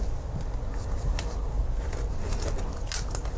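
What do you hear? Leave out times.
Rummaging: scattered light knocks, clicks and rustles of tarot card decks being fetched and handled.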